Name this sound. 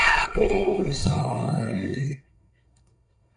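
voice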